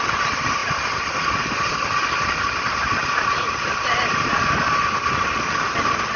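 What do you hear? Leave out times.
Motor scooter riding at a steady speed: the engine runs with a steady whine over a rough rushing of wind on the microphone.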